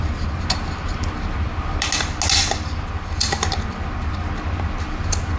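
Light clicks and taps from handling the plastic oil filter housing cap while an oiled new seal is worked into its groove: a quick cluster of clicks about one and a half seconds in, another a second later, over a low steady hum.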